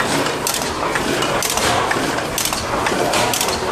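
1925 Otto 175 hp natural-gas engine running, a dense mechanical clatter from its valve gear and running parts with sharp clicks about once a second.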